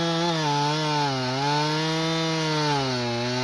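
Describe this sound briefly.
Husqvarna 585 XP two-stroke chainsaw with an aftermarket expansion-chamber pipe, cutting through a frozen log at full throttle. The engine pitch sags sharply and recovers several times as the bar is leaned into the wood: under hard feed pressure this pipe bogs the saw down instead of pulling through, which the operators put down to it being too 'pipey', trading torque for rpm.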